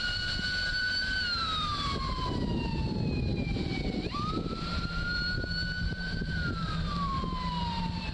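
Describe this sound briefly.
Fire boat's siren wailing: each cycle sweeps up quickly, holds briefly.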